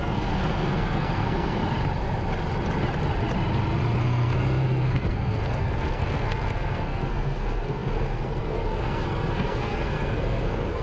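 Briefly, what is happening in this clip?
Honda CG 125's single-cylinder four-stroke engine running steadily under way.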